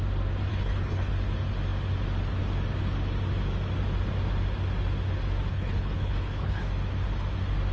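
Semi truck's diesel engine idling, a steady low drone that does not change.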